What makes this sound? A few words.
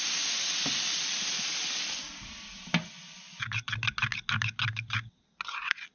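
grill sizzle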